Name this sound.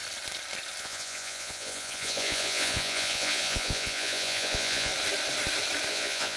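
frying oil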